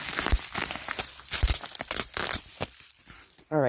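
Plastic bubble wrap crinkling and crackling as it is pulled open by hand, with a quick run of sharp crackles over the first two and a half seconds that then die away.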